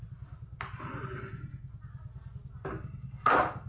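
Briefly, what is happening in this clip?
Heavy timber window-frame pieces knocking together as they are lifted and set down.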